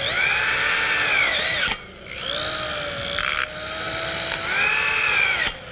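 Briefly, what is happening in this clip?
Power drill driving self-drilling frame screws through a flat steel bracket into a steel truss member.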